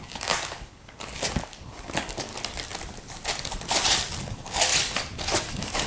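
Plastic packaging bag crinkling and rustling in irregular bursts as hands open it and pull out a slim external DVD writer, loudest in the second half.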